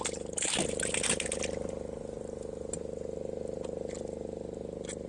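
A boat engine running steadily with a fast, even throb. About half a second in, a short noisy burst of clatter rises over it and dies away.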